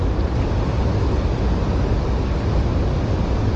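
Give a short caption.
Steady rush of turbulent river water in the tailwater below a dam with its gates partly open, with a deep, fluttering rumble underneath.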